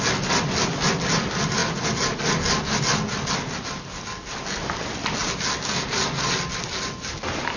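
Small paint roller rolling thick paint across a sheet-metal cabinet door: a faint, continuous rubbing made of many quick, close-set crackles.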